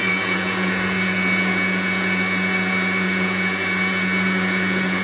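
Electric mixer grinder running steadily at full speed with a stainless steel jar, its lid held down by hand: a constant motor hum with a steady high whine over it.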